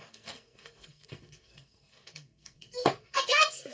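A quiet stretch with faint light taps and a low hum, then about three seconds in a sharp knock followed by a child's loud, excited high-pitched voice.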